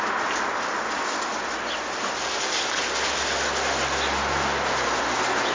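Puppies' paws scrabbling and scuffling on loose gravel as they play, a steady crunchy rustle with many small clicks.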